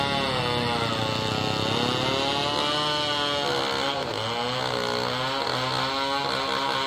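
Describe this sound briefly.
Two-stroke chainsaw cutting into a coconut palm trunk at its base.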